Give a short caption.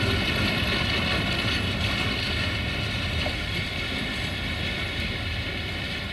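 Container freight wagons rolling away along the track, their wheel and rail rumble fading steadily, with a ringing of several steady tones above it.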